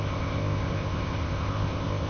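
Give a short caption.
Benelli TNT 300 parallel-twin engine running at a steady cruise, heard from the rider's position.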